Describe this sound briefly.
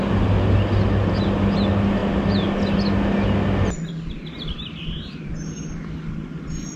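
Birds chirping over a steady low hum and hiss.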